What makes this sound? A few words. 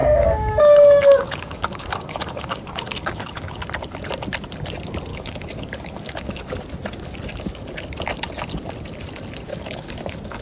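animal call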